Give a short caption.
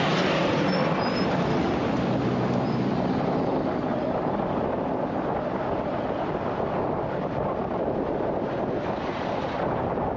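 Road-milling equipment running steadily and loudly: an asphalt milling machine's diesel engine and cutter drum grinding off the pavement, with dump truck engines.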